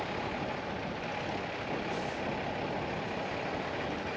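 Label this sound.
vehicle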